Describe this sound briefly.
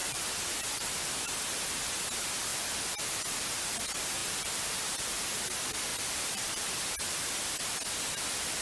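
Steady white noise: an even, unchanging hiss, strongest in the high frequencies.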